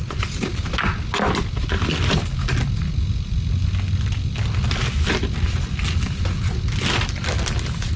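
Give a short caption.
Scattered clicks, knocks and crinkles of hands working on a foam RC airplane at a bench.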